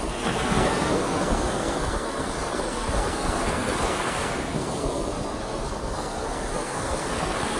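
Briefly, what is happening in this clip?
Small wind-driven lake waves breaking one after another on a sandy shore.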